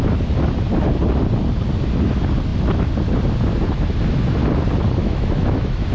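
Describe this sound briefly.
Wind buffeting the microphone over the steady wash of surf breaking on a sandy beach.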